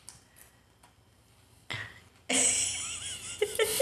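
Laughter: after a mostly quiet start, a sudden breathy burst about two and a half seconds in, then a quick run of short 'ha' pulses.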